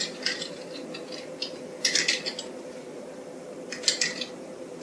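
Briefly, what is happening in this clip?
Typing on a custom AEK64 mechanical keyboard with vintage white damped Alps switches in a stainless steel plate: quick runs of keystroke clacks with short pauses between words.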